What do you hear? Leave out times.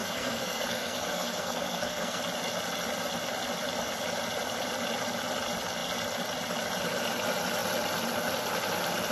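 Siemens Siwamat Perfecta SL washing machine running a delicates programme.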